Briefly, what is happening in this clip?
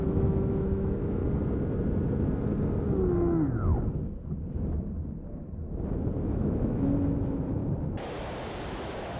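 Propeller motor of a foam FPV flying wing running with a steady hum.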